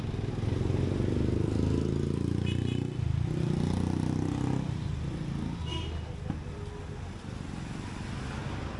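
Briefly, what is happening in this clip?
Street traffic: motor vehicles, motorcycles among them, passing close by over a steady rumble of road noise, the engines swelling and fading several times.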